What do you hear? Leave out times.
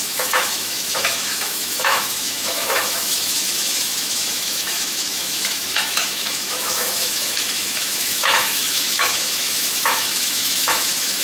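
Sea bass fillet frying in butter with herbs and crushed garlic and shallot, a steady sizzle.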